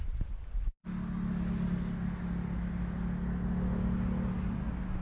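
Wind rumbling on the camera microphone. After a brief cut about a second in, a steady low hum runs under the wind noise and fades near the end.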